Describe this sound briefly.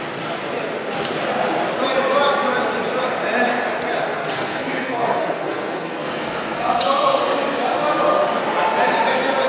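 Echoing sports-hall ambience: indistinct voices from around the hall with occasional dull thuds of bodies on the mats.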